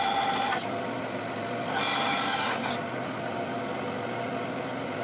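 Bandsaw running steadily, with two short cuts through a small wood block, each about a second long, the first at the start and the second about one and a half seconds in.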